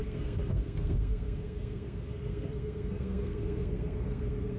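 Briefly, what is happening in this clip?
Car road noise heard from inside the cabin while driving on a wet, slushy road.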